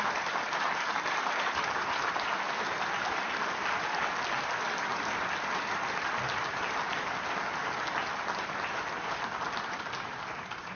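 Large banquet audience applauding, a dense steady clapping that dies away near the end.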